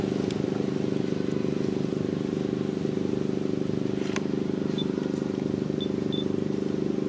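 A steady low motor hum with no change in pitch or loudness, like an engine idling nearby. A few faint short high peeps sound over it about four and a half to six seconds in.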